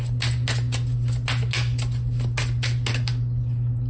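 A tarot deck being shuffled by hand: a quick, irregular run of card slaps and clicks that stops about three seconds in, over a steady low hum.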